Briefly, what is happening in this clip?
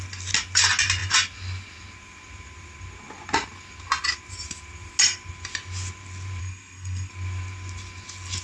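Small metal tins and a metal tag being handled: light clinks and taps of metal on metal.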